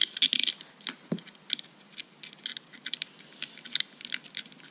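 Irregular small clicks and scrapes of fingers fastening a test lead under the thumb nut on the terminal of a meter's resistance bobbin.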